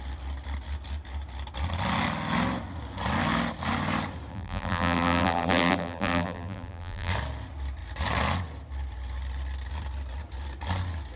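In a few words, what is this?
buggy engine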